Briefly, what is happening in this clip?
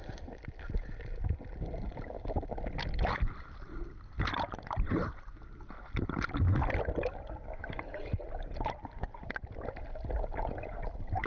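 Sea water gurgling and sloshing close to the microphone.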